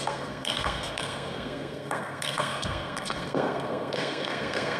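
Table tennis ball struck back and forth in a fast rally: about eight sharp, light clicks of the celluloid ball on rubber-faced bats and on the table, ending about three and a half seconds in when the point is won.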